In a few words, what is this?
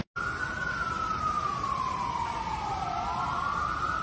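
siren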